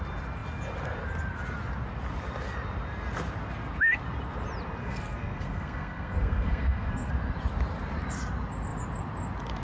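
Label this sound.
whistle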